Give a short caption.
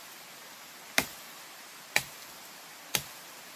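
Machete chopping into a thick woody vine.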